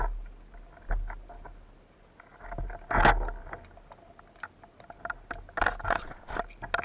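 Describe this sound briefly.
Underwater camera recording: irregular knocks, scrapes and bursts of rushing water against the camera housing as a freediver moves and handles his speargun and catch. A faint steady tone runs underneath.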